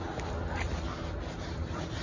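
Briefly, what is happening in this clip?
Footsteps on a paved path from a Belgian Malinois walking on a leash and the person walking with it, heard as scattered light ticks and scuffs.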